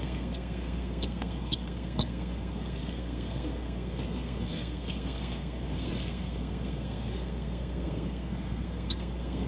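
Marker squeaking faintly on a whiteboard as circles and lines are drawn: about six short, high squeaks spread through, over a steady low hum.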